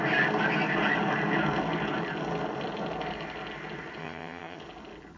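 Rocket launch roar from a 1969 recording on a vinyl record, a dense rumble that fades steadily over about five seconds.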